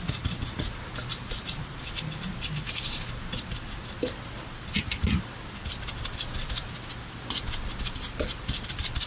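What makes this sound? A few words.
sponge dabbing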